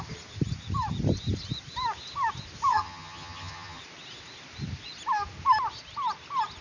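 Turkey poults peeping: short, thin peeps that each slide down in pitch, repeated in loose runs with a lull in the middle and a quicker run near the end. Low rustling thuds sound underneath now and then.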